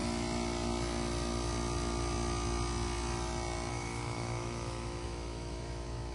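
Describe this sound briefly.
Wall-mounted packaged heat pump running in heat mode after a defrost, close up: a steady rush of fan air over a low compressor hum.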